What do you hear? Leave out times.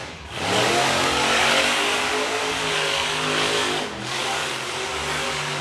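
A monster truck's engine revving hard.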